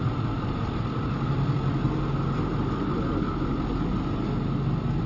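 Engine of an armoured police 4x4 vehicle running steadily at close range.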